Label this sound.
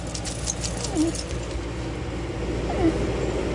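kitten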